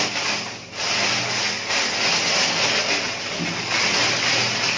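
Clear plastic bag crinkling and rustling as it is handled and pulled off a folded stand by hand, with the loudness rising and falling as it is worked.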